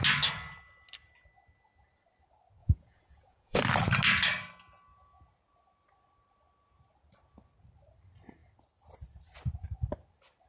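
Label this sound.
revolver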